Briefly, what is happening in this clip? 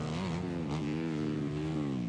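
Dirt bike engine revving hard on a motocross track, its pitch climbing and falling over and over as the throttle is opened and closed.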